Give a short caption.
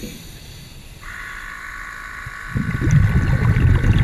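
Underwater sound.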